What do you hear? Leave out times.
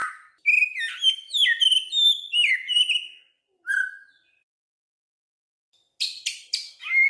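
White-rumped shama singing.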